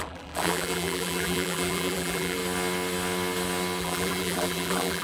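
Cordless electric ratchet driving a socket on a long extension, spinning a bumper fastener out: a brief blip, then a steady motor whine of about four and a half seconds that stops shortly before the end.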